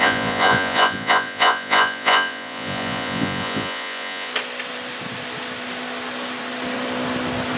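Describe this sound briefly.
Metal tools and parts being worked inside an engine lathe headstock gearbox: groups of sharp metallic taps and clinks that ring briefly.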